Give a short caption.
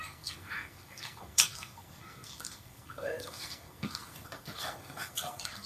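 Two people eating rice and curry with their hands.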